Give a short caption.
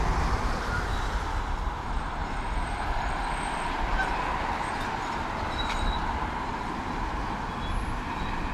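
Steady city street traffic noise: the low rumble of passing vehicles.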